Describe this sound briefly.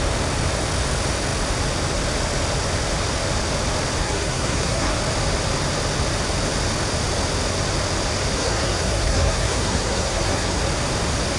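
Steady, loud outdoor roar of traffic.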